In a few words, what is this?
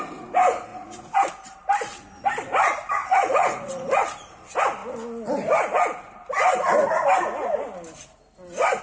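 dogs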